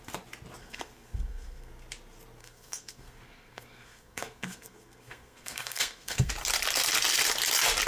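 A few light clicks of cards being handled and set down, then from about five seconds in, the foil wrapper of a Panini Prizm football hobby pack crinkling and tearing loudly as it is ripped open by hand.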